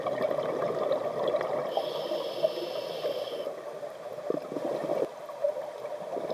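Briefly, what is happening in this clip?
A scuba regulator releasing bursts of exhaled bubbles, heard underwater.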